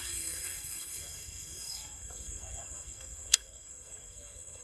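A cast with a baitcasting rod and reel: a quick swish as the rod comes forward, then the reel's spool spinning with a high, thin hiss for about two seconds as line pays out. A single sharp click comes a little over three seconds in.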